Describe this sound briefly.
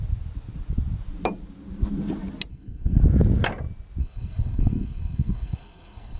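Insects chirring steadily in a continuous high drone, one strand pulsing quickly, over a low irregular rumble of handling and movement on the microphone.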